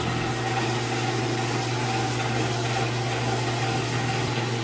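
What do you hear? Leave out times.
Small electric screw oil press running steadily with a constant low hum while it presses cacao nibs.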